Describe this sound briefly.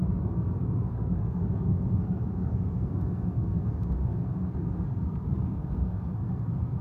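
Car driving on the road: a steady low road and engine rumble.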